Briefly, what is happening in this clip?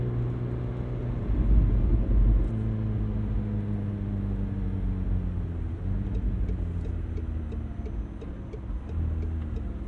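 2020 McLaren 720S Spider's twin-turbo 4.0-litre V8 cruising with the engine note easing down.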